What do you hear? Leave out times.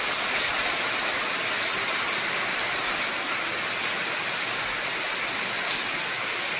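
Torrential rain pouring down on tree leaves and splashing on paving stones, a steady, even hiss with no let-up.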